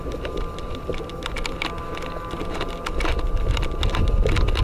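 Footsteps and handling noise of a player getting up and walking on a forest floor with gear: irregular clicks and scuffs, with a low rumble of movement that grows louder in the second half.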